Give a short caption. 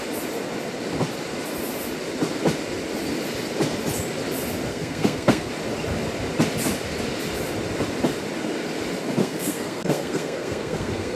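Lilac limited express train heard from inside the carriage, running steadily along the line, with irregular clicks and clacks of the wheels over the rail joints.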